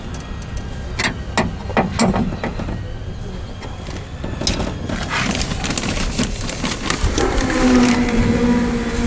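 A screwdriver working at screws on a bare steel car-door inner panel: a few sharp metallic clicks and taps in the first half, then rustling as the loose door trim is handled. About 7.5 s in, a steady hum with overtones starts and runs on.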